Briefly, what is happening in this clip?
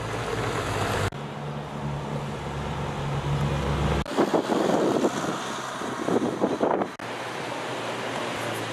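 Side-by-side UTV driving past on a gravel track, its engine running under tyre noise on the gravel. The sound changes abruptly several times between short shots.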